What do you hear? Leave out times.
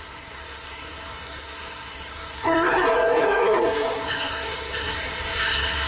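Amtrak Downeaster passenger train with a GE P42 diesel locomotive approaching with a growing engine drone and sounding its horn in two long blasts.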